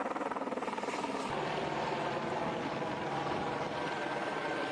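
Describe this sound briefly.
Helicopter's turbine engine and rotor running steadily while it carries linemen slung on a long line.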